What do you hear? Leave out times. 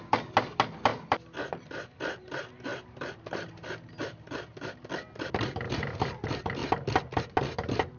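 Cleaver chopping pork on a round wooden chopping board.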